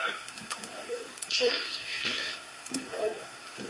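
Scattered computer mouse clicks and key taps while drafting, with a short breathy hiss about one and a half seconds in.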